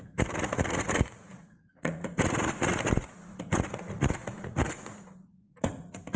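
Impact wrench hammering in repeated short bursts, each about a second long, with rapid blows over a low motor tone.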